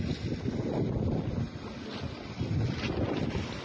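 Wind buffeting a phone's microphone, an uneven low rumble that swells and falls.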